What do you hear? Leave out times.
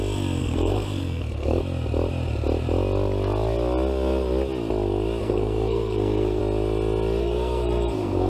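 Dirt bike engine revving up and down again and again as it works along a rutted dirt trail.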